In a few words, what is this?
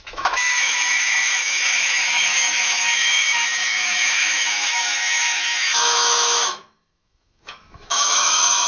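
circular saw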